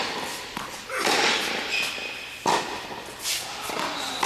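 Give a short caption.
Tennis ball struck by a racket and bouncing on a hard indoor court.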